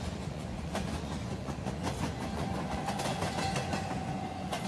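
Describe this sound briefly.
Freight train of empty intermodal well cars rolling past on straight track: a steady rumble of steel wheels on rail, broken by occasional sharp clicks.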